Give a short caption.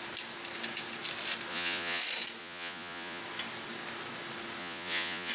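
Handling of a steel tape measure against a brake hub and rotor on a plywood board.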